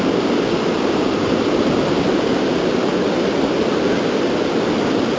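The Rio Grande running high in flood, churning through whitewater waves: a steady, loud rushing of water.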